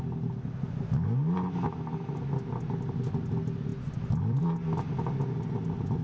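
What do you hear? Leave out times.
BMW M3 Competition's twin-turbo inline-six running loud.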